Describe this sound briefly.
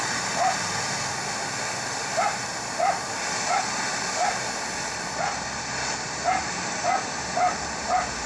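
Butane torch flame hissing steadily as it heats a copper tube for silver-rod soldering.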